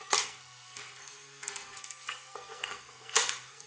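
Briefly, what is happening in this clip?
Coins clinking against a metal skeleton coin-bank toy as a parrot handles them.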